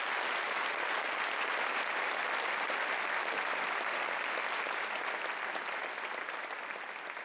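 Large audience applauding, at full strength early on and slowly fading toward the end.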